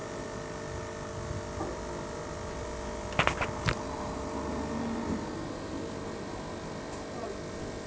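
Steady electrical hum of running aquarium equipment, the air pump and filter that keep the tank's air-stone bubbling, with a few short sharp clicks around the middle.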